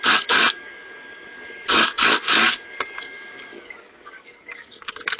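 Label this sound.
sewing machine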